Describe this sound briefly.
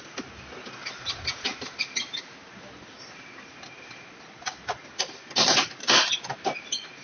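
Scattered light clicks and knocks of hand work on a Toyota Innova's front bumper fasteners, plastic clips and screws being worked loose for bumper removal. They come in two spells with a short lull between.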